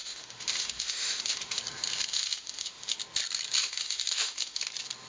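Foil wrapper of a 2011 Topps baseball card pack crinkling and crackling with many irregular snaps as it is picked up, handled and torn open.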